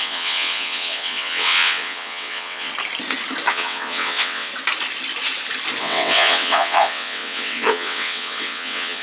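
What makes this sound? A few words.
knife chopping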